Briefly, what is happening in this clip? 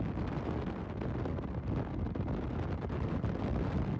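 Heavy wind buffeting the microphone of a Lifan Lycan V16 twin-cylinder motorcycle at highway speed, with engine and road noise underneath.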